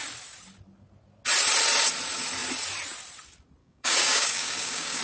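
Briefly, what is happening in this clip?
Electric jigsaw cutting through a wooden broomstick dowel.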